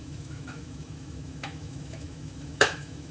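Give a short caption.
Garlic and ginger slices sizzling in hot black sesame oil in a pot, left to brown. A plastic ladle stirs them and knocks sharply against the pot a few times.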